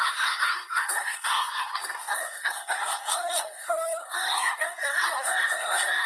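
Two women laughing hard in fits, with a high squealing laugh that rises and falls about four seconds in.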